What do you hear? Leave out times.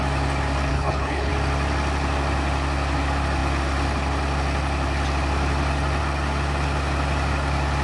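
Forestry harvester's diesel engine running steadily as the machine creeps up onto a lowboy trailer.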